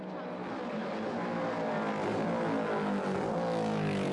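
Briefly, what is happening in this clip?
Racing motorcycle engine at high revs, approaching and passing close by at speed.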